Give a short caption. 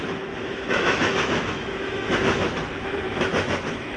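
A double-stack intermodal freight train rolling past.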